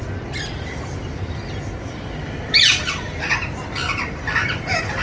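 Rose-ringed parakeets squawking: a loud harsh screech about three seconds in, then a quick string of shorter screeches, the last one drawn out near the end.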